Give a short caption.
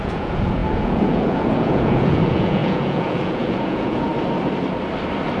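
Jet airliner engines running: a steady, dense rumble with a faint, thin whine above it.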